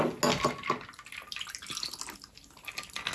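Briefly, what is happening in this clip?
A shaken cocktail poured from a stainless steel cocktail shaker over ice in a glass.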